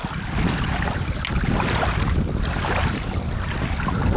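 Wind buffeting the microphone in an uneven low rumble, with small waves lapping at the shoreline. A single sharp click comes a little under one and a half seconds in.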